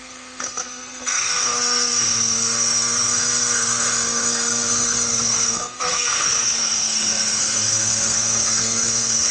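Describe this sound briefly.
Handheld rotary grinder with a small bit, running as a steady high whine while grinding inside a port of a two-stroke chainsaw cylinder.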